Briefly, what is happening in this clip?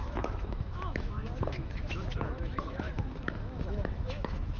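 Pickleball rally: irregular sharp pops of paddles hitting the plastic ball, with ball bounces on the hard court.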